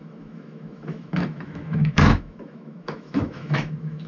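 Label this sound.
plastic bag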